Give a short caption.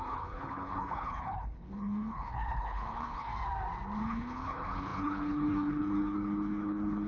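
BMW E36 drift car doing donuts, heard from inside the cabin: the engine revs rise again and again while the rear tyres squeal in a long, wavering screech.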